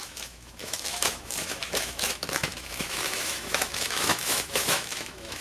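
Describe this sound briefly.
Clear plastic wrapping crinkling and rustling as it is handled, with scattered sharp clicks.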